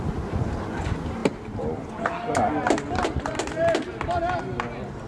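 Distant raised voices of players and spectators calling out at a baseball game, with a single sharp pop just before one and a half seconds in.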